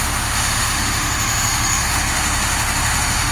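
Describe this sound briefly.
GMC bucket truck's engine idling steadily, running the hydraulics that raise the aerial boom.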